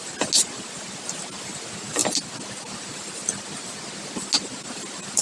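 Diamond-painting pen tapping round resin drills as they are picked up and pressed onto the adhesive canvas: about five light clicks, irregularly spaced, a quick pair in the middle, the sharpest about half a second in.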